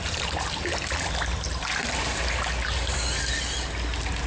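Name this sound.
fish splashing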